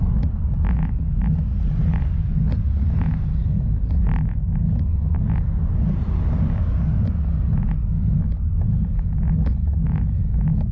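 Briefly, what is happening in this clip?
Steady low wind and road rumble on the microphone of a camera riding on a road bike as it climbs, with frequent small ticks.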